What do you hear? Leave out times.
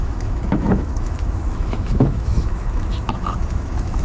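A knife cutting lettuce leaves on a plastic cutting board.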